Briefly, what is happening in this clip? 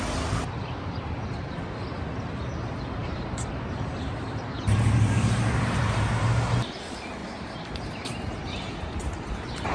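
City street ambience: a steady hum of traffic with no voices.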